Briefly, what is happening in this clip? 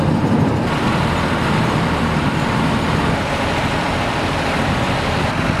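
Fendt tractor's diesel engine running under load as it moves off with a potato planter, heard across several spliced clips.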